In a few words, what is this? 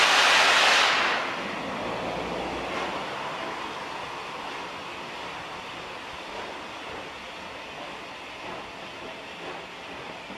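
steam locomotive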